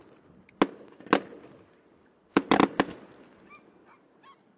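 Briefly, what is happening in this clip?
Fireworks display.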